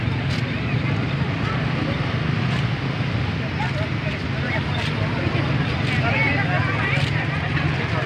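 Street crowd chatter, many voices at once, over a steady low engine hum from motorbikes, with a few sharp clicks every couple of seconds.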